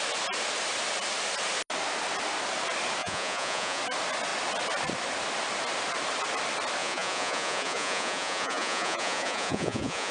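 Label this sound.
creek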